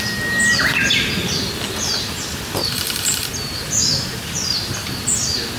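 Asian brown flycatcher fledglings calling: a run of short, high, falling chirps, roughly two a second, with a brief buzzy rattle about two and a half seconds in.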